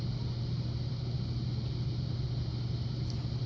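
A steady low hum over faint background noise, with one faint tick near the end.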